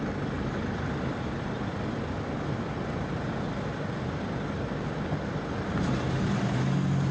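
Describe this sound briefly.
Steady road and rail noise at a level crossing: a freight train passing behind the lowered barriers while a queue of cars waits.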